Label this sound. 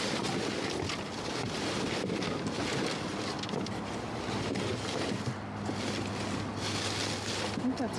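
plastic bags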